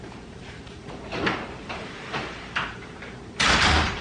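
A few faint footsteps, then a door banging shut near the end: two sharp knocks close together.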